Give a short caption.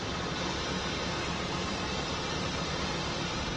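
Scania N94UD double-decker bus cruising steadily: a loud, even mix of engine drone, road noise and wind rush heard inside the upper deck, with no change in pitch or level.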